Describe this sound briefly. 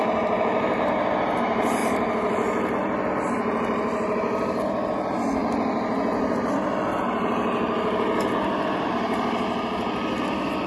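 Electric motor and gearing of a scale RC crawler truck running as it drives, a steady whine whose pitch wavers with the throttle.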